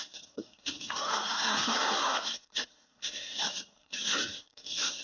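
Plastic bag wrapping a helmet rustling and crinkling as hands handle it inside a cardboard box, in short irregular bursts.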